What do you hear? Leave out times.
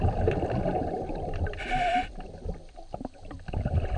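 A swimmer's breathing heard underwater through the camera.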